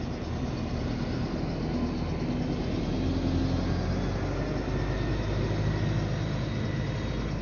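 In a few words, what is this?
bus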